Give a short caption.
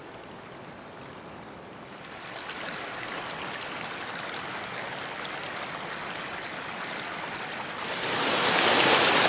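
Fast-flowing mountain water rushing steadily, with no distinct splashes or drips.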